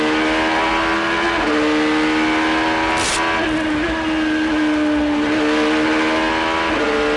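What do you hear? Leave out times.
Onboard sound of an Acura ARX-01 sports prototype's V8 racing engine at full throttle, its pitch climbing and dropping back at each upshift.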